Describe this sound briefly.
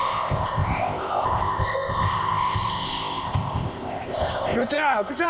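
Spectators in a gym talking and calling out indistinctly, with a basketball bouncing on the hardwood court.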